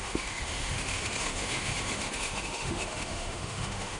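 Electric RC crawler driving through a muddy puddle: water splashing around the wheels, loudest in the first half, over the whine of its electric motor and gears.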